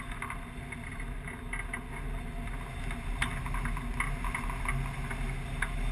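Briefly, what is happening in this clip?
Wind rushing over a wing-mounted camera on a hang glider in free flight.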